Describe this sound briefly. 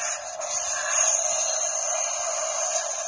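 Forced-air blower (car dryer) blowing water off a wet chrome golf cart wheel through a nozzle.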